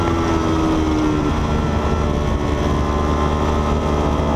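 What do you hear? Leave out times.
Sport motorcycle engine heard from a camera mounted on the bike at track speed, over steady wind rush.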